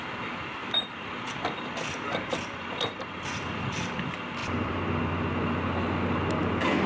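Sharp metallic clinks and taps of a hand tool working at a jet's landing-gear wheel hub, over steady flightline background noise. Two clinks ring out loudest, about two seconds apart. A low steady hum joins about four and a half seconds in, and a louder clatter comes near the end.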